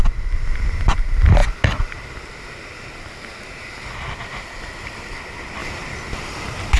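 Knocks and low thumps from hands handling a caught fish and line right at the camera microphone, several in the first two seconds and a cluster near the end. In between, a faint steady hiss of surf and wind.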